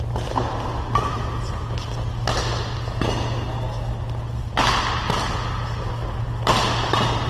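Badminton rally in a reverberant hall: about five sharp racket strikes on the shuttlecock, growing louder in the second half, with brief shoe squeaks on the court. A steady low hum runs underneath.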